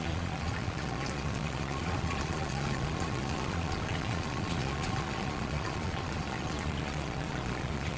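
Steady rain falling, with scattered drops ticking on nearby surfaces and a faint steady hum underneath.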